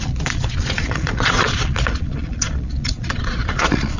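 Stickers being peeled from their sheet and pressed onto a paper journal page: light papery rustles, crinkles and small taps at irregular intervals, with a louder crinkle about one and a half seconds in and another near the end.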